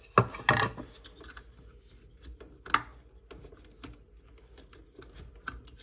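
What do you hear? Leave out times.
Small plastic and metal parts and wiring being handled at a fridge compressor's relay: scattered light clicks and rattles.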